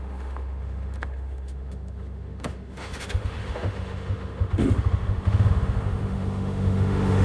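A motorcycle engine running close by, its low putter growing louder and rougher from about three seconds in, with a rush of road traffic swelling near the end.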